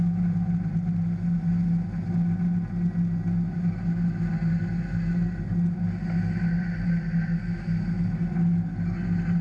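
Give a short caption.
Tractor pulling a no-till manure injector through corn stubble: a steady engine hum with the noise of the implement working.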